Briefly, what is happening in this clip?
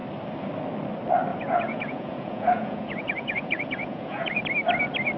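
Birds chirping in short repeated calls, with fowl-like clucks among them.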